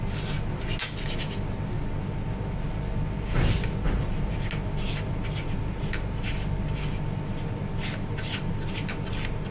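Gloved hands handling a plastic Petri dish and its lid: a sharp click a little under a second in, a soft knock about three seconds in, then a run of light clicks and rubbing. Underneath is a steady low hum.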